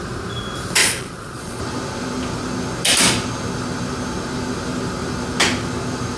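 Three sharp knocks, the middle one a quick double and the loudest, over a steady hiss.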